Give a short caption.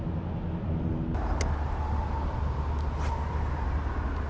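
Road traffic.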